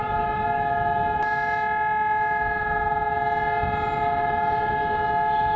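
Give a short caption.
Israeli civil-defense siren sounding one steady, unbroken tone, the memorial siren that marks the nationwide two-minute standstill for Holocaust Remembrance Day.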